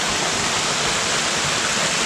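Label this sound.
waterfall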